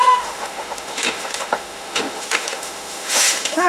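A hen's drawn-out note trails off at the start. Then the coop's nest-box door is pulled open by its handle, with two sharp knocks about a second and a half apart and a few lighter clicks.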